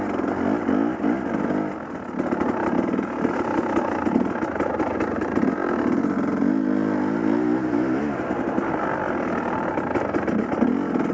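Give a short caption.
Dirt bike engine revving up and down continuously as it is ridden along a forest single-track trail, the pitch rising and falling with the throttle.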